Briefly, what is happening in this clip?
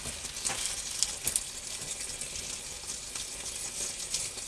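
Pancake batter sizzling and crackling as it is ladled into a hot nonstick frying pan.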